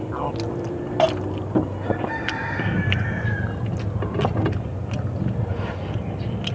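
A rooster crowing in the background about two and a half seconds in, over scattered small clicks of eating by hand and a steady low rumble.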